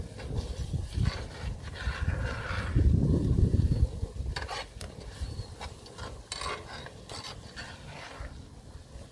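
Metal spatula stirring and scraping a frying pan of curry over a wood fire, with a few sharp clicks of the spatula against the pan in the second half. Wind rumbles on the microphone about two and a half to three and a half seconds in, the loudest part.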